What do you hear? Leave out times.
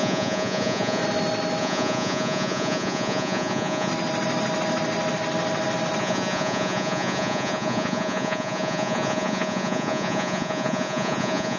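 Agricultural spray helicopter's engine and rotor running steadily in flight, heard from inside the cabin: a loud, even drone with a steady whine on top.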